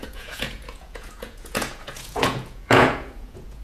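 Hands handling small plastic action-camera accessories and their box on a table: soft rustles and light clicks, with one sharp, loud knock about three seconds in.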